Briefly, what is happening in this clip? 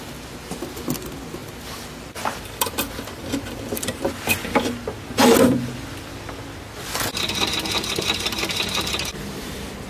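Small metal watchmaking tools clicking and tapping against watch parts on the bench.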